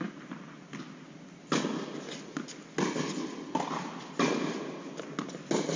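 Tennis rally in an indoor hall: rackets strung with Signum Pro Firestorm strike the ball, and the ball bounces on the hard court. There are about five sharp pops a second or so apart, each echoing through the hall; the loudest comes about two and a half seconds in.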